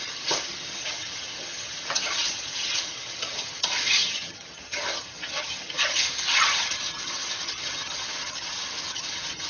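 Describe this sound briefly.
Ground beef frying in olive oil in a nonstick skillet, sizzling steadily, while a utensil breaks it up with scattered scrapes and taps against the pan.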